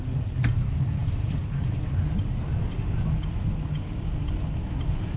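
Wind rumbling steadily across the microphone of a camera carried on a moving bicycle, with a few faint ticks.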